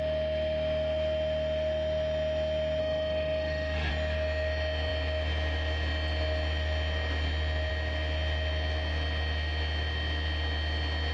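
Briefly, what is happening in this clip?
Electric guitar feedback through amplifiers, held as a steady drone of several sustained tones over a low hum.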